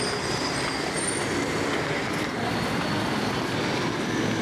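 Loud, steady rumble of heavy passing vehicles, with a couple of brief high squeals in the first second and a half.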